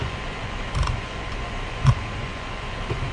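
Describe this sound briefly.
Computer mouse clicks and scroll-wheel ticks.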